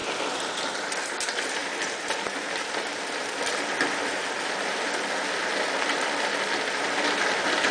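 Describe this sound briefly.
Hail and rain falling hard, a dense steady hiss full of sharp ticks from hailstones striking surfaces, with a faint steady hum beneath it.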